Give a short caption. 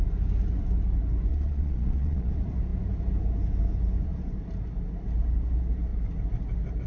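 Steady low rumble of a motor vehicle's engine and tyres, heard from inside the cabin as it drives slowly along a street.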